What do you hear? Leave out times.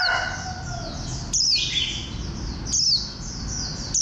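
White-eye (vành khuyên) calling.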